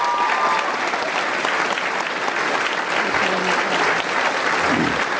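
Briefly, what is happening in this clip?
Audience applauding, many hands clapping together at a steady level.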